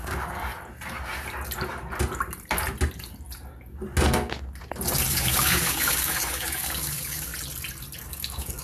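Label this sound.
kitchen faucet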